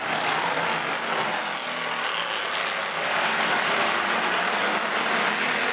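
Several stock cars racing around a short oval track, their engines running together in a loud, steady drone.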